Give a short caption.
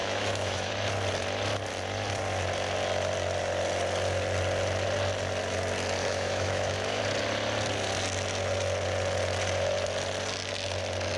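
Gas string trimmer running with its small engine held at high speed.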